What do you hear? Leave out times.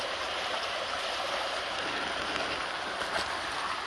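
Water of a spring-fed stream running steadily.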